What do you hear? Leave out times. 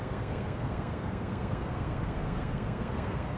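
Ocean surf washing onto a sandy beach, a steady rush of breaking waves.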